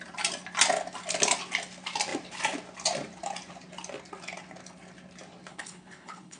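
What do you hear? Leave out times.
Border collie puppy crunching a hard liver fortune-cookie treat.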